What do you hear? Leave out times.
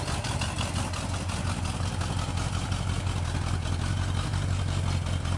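1964 Lincoln Continental's big V8 idling steadily.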